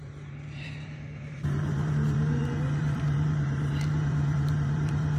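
Diesel pickup truck engine idling steadily close by, a low hum with an even, rapid pulse. About one and a half seconds in it suddenly gets louder.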